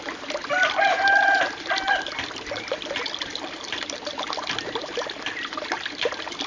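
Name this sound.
rooster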